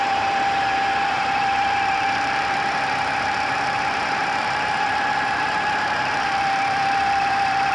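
GIDUE MASTER Combat flexographic label press running: a steady mechanical hum with a constant whine.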